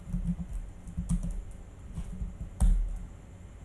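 Typing on a computer keyboard: irregular keystrokes, with one louder key strike about three seconds in.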